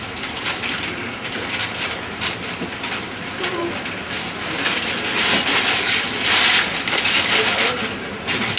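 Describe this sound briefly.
Gift wrapping paper being torn and crumpled off a large box.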